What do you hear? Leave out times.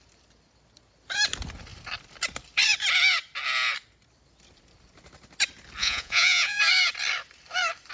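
Parrots giving loud, harsh squawks in repeated bursts, several calls close together in each burst, with short pauses between bursts.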